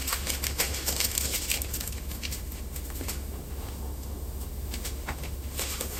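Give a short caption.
Rice toasting in hot oil in a stainless skillet, crackling irregularly.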